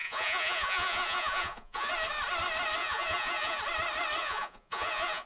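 Honda CB750 inline-four cranked on its electric starter in three stretches with brief pauses, the starter whine wavering up and down as the engine labours through each compression. It turns over too slowly to fire: the battery lacks the power to spin it fast enough.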